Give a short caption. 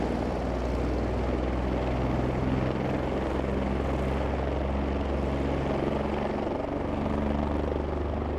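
Bell 427 helicopter running on the ground, its twin turboshaft engines and rotors turning after engine start.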